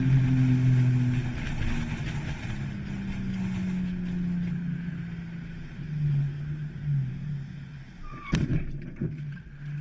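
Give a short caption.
A car engine hums, its pitch slowly falling as the car slows.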